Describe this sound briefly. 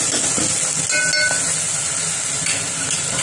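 Chopped onions frying in oil in a metal pot, sizzling steadily.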